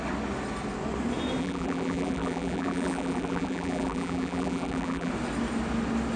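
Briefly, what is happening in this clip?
Steady running noise of a motor vehicle, with a constant low hum.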